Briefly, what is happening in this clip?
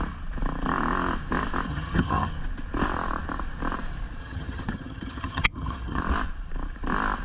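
Dirt bike engine revving up and down as the rider goes on and off the throttle along a rocky trail.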